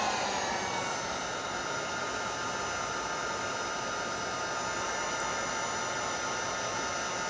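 Electric heat gun blowing steadily with a whine, heating a solder-seal heat-shrink connector on a broken wire until the solder melts. Its whine slides down a little and settles about half a second in.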